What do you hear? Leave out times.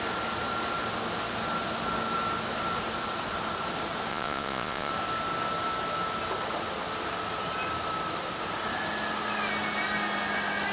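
Hamburg U-Bahn DT3-E metro train heard from the driver's cab while running at speed: a steady whine from the electric traction motors over wheel and track running noise.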